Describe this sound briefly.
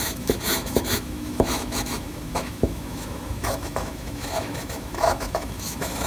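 Black marker scribbling on paper, with quick back-and-forth strokes filling in a solid black area.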